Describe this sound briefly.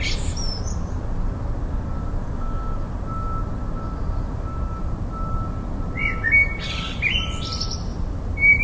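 A bird singing in three bouts of quick, varied chirping phrases over a steady low rumble.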